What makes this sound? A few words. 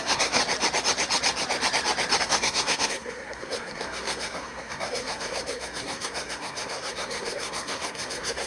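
nail file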